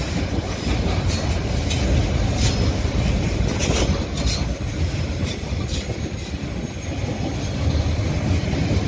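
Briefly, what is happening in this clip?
Loaded container wagons of a freight train rolling past on the rails: a steady low rumble of steel wheels on track, with a few sharp clacks.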